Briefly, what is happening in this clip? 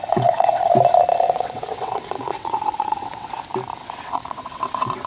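Thick blueberry smoothie poured from a blender jug into a glass mug: a gurgling pour whose pitch rises steadily as the mug fills, with a few small thuds along the way.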